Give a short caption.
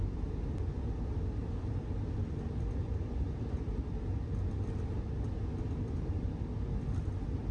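Steady low rumble of a Trinity Railway Express commuter train, heard from inside the passenger coach.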